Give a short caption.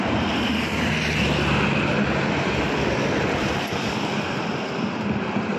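Victory Liner coach buses on MAN chassis passing close by, their MAN D2066 six-cylinder diesel engines running under load with tyre and road noise.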